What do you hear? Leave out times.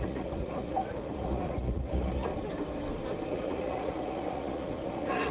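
Wind rushing over the onboard camera microphone of a bungee-ball fairground ride as the capsule swings on its cords, a steady noise heavy in the lows.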